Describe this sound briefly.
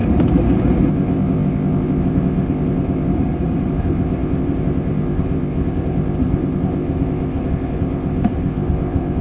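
Steady drone inside an airliner's cabin in flight: engines and airflow making an even, unchanging rumble.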